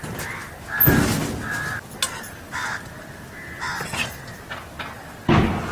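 Crows cawing repeatedly in short calls, with two sudden louder clatters, one about a second in and one near the end.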